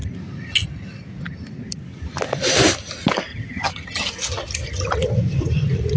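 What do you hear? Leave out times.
Shallow lake water splashing and trickling as a hand works in it around a wire keep net.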